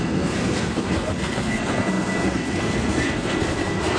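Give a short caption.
Intermodal freight train of truck trailers on flatcars rolling past at speed: a steady, loud rumble of wheels on rail with clickety-clack from the rail joints. A thin, steady high-pitched tone runs over it.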